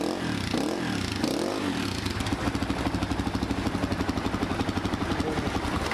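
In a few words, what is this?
motorcycle engine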